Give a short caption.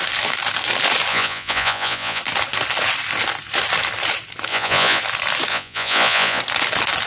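A strip of small plastic bags of round diamond-painting drills crinkling as it is handled and unrolled: a dense, continuous crackle.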